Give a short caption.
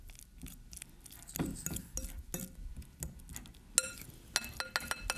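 Metal fork mashing avocado in a glass mixing bowl, clicking and scraping against the glass in irregular strokes.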